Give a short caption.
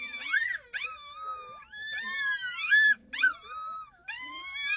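A litter of month-old red wolf pups howling together.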